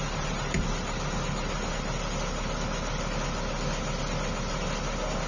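Truck's diesel engine idling steadily, heard from inside the cab, with one sharp click just under a second in.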